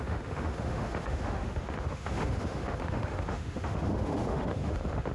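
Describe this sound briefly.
Wind buffeting the microphone and water rushing and splashing past the hull of a motorboat running at speed, over a low, steady engine drone.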